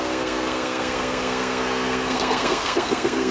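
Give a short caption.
Homemade Arduino robot lawnmower making a steady pitched hum in two long stretches.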